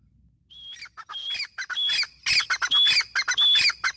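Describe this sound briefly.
Gray francolin calling.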